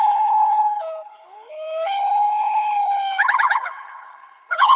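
Common loon calling: two long wails that each glide up and then hold steady, followed by a rapid warbling tremolo that starts a little after the middle.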